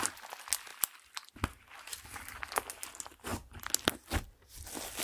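Hands kneading and pressing clear slime thickened with crushed makeup and glitter, making a quick, irregular stream of crackles and clicks.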